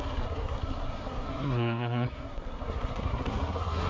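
KTM 390 Adventure's single-cylinder engine running at low speed as the motorcycle rolls slowly across beach sand, a steady low rumble. A voice speaks briefly about halfway through.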